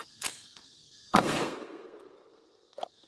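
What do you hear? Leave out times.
Handgun shots during a rifle-to-pistol transition.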